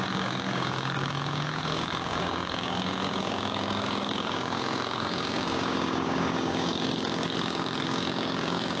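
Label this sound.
vehicle engine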